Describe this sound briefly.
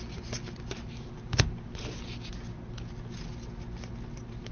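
Donruss basketball trading cards being flipped through by hand, the card stock sliding and flicking against itself.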